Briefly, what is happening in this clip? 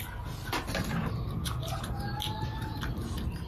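Eating sounds: irregular light clicks and taps of chopsticks and a fork against a serving tray, with chewing, over a low steady hum.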